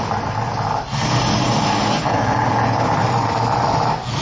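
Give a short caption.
Dog growling during a tug-of-war game with a rope toy, in long continuous stretches broken by a few short pauses.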